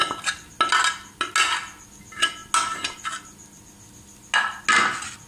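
Steel spoon clinking and scraping against a metal pan and a ceramic bowl while cooked egg is served out: a run of short, ringing clanks, a pause about three seconds in, then two more near the end.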